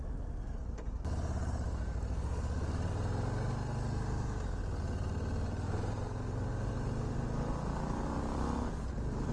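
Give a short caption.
Brand-new 2024 Harley-Davidson Low Rider ST's stock-exhaust Milwaukee-Eight 117 V-twin accelerating hard up through the gears, heard from the rider's seat. The engine pitch climbs, falls back at each of several upshifts and climbs again, under steady wind rush on the microphone.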